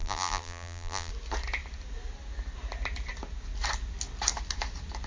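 Small plastic cosmetic jar and its lid being handled: scattered light clicks and scrapes of plastic as the lid is worked back onto a jar whose lid won't close.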